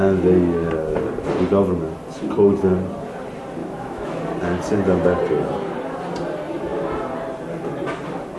:jaramanah: :english teacher at skyline center: - sixteen
Syria